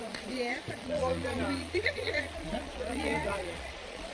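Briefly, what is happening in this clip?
Several people talking in the background over the steady rush of a shallow river.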